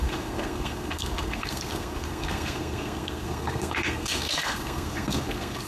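A person chewing food with the mouth closed, faint at first, then a run of louder mouth clicks and smacks about four seconds in and a couple more single clicks near the end.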